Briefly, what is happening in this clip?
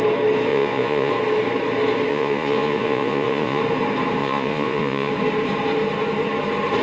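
Steady hum of commercial kitchen machinery and ventilation, with a few faint clicks and clatters.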